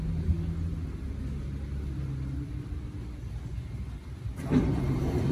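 Staten Island Railway R44 subway train humming at the station platform, a steady low drone with a couple of low steady tones. About five seconds in, a sudden louder burst of noise breaks in.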